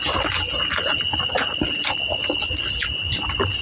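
Close-up mouth sounds of a person eating rice and drumstick (moringa pod) curry by hand: irregular wet smacks, lip clicks and chewing, over a steady high-pitched whine.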